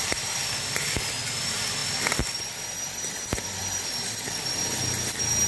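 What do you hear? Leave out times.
Stick-welding arc on thin-walled (1.4 mm) galvanized steel square tube: a steady crackling hiss with frequent small pops as the electrode burns along the joint.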